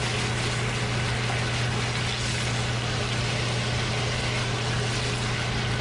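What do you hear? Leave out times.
Steaks frying in butter in a cast-iron skillet, a steady sizzle and hiss over a constant low hum, with the sizzle swelling slightly a few times as a steak is lifted and turned with a fork.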